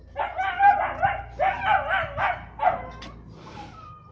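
Small dog barking in a fast run of high-pitched yapping barks, the pitch wavering up and down, in three quick bursts over about two and a half seconds. It trails off into a few faint whines near the end.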